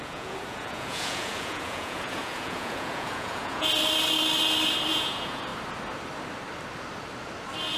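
City street traffic noise, with a vehicle horn sounding for about a second and a half around the middle.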